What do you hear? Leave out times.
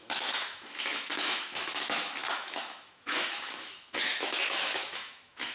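Rubber Cofra thermo boots stamping and grinding on the broken pieces of model toy train houses.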